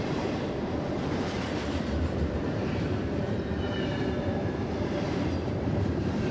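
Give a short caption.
Canadian Pacific double-stack intermodal freight train passing close at speed: the steady noise of the loaded well cars rolling by, with regular wheel clicks over rail joints and a faint intermittent wheel squeal.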